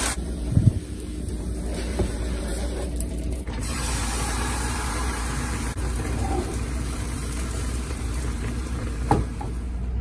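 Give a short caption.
Kitchen food-preparation sounds in several short cut-together clips.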